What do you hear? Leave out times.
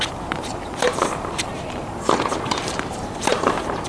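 Tennis rally from the baselines.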